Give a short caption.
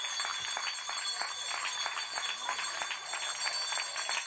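A crowd applauding: many hands clapping at once in a dense, uneven patter, with some voices mixed in.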